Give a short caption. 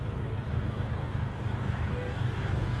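Several BMW adventure motorcycles running at low speed over gravel, a steady low engine rumble that grows a little louder.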